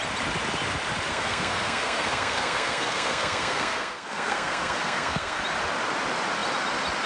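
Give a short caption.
Steady wash of surf on a beach.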